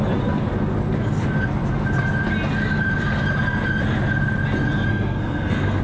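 Miniature ride-on train running, a steady low rumble from its locomotive and wheels on the track. From about one and a half seconds in, a thin high squeal holds steady for several seconds as the wheels round a curve.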